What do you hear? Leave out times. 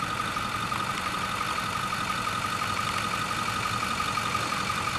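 2008 Ford F-550 service truck's engine idling steadily.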